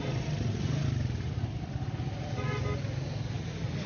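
Road traffic passing close: car and pickup engines running with a steady low rumble and tyres swishing on a wet road, and a short horn toot a little past halfway.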